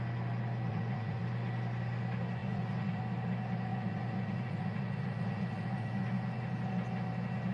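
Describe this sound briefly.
Metal lathe running steadily, its motor and gearing giving a constant hum.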